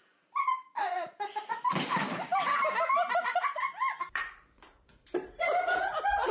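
People laughing and giggling in loud bouts, with a short break about five seconds in.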